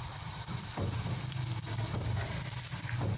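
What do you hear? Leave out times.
Mooli paratha frying in ghee on a hot tawa: a sizzle with scattered pops and crackles over a low steady hum.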